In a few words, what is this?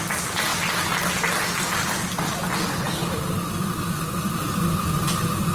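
room noise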